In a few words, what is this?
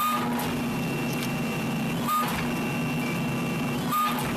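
hydraulic press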